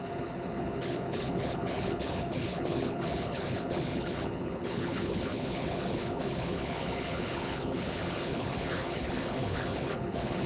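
Black spray paint hissing onto a spinning turned wooden pot. First come about a dozen quick squirts, then long sprays broken by a few short pauses, over a steady machine hum.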